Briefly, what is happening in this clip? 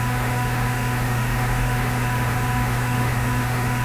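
Steady electrical hum with a faint hiss and two thin high tones underneath: the recording's background noise, with no other sound.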